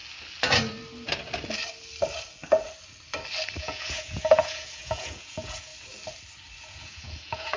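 Black spatula scraping and tapping through cooked ground beef in a nonstick frying pan, in many short strokes, over a steady faint sizzle from the still-hot pan.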